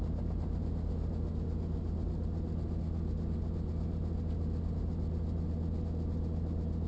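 Light helicopter's engine and rotor running steadily at idle on the ground, heard from inside the cabin: a loud, even drone with a deep, steady hum.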